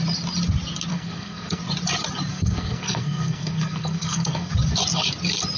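Small sharp clicks and taps of fingers working the plastic wire connectors on an active speaker's amplifier board, with three dull low thumps about two seconds apart, over a faint steady low hum.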